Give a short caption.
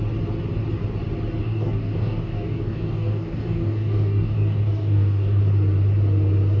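John Deere 6150R tractor and Kongskilde 1260 trailed forage harvester working at full load while chopping grass, heard from inside the tractor cab. A steady low drone swells and eases slightly as the load changes.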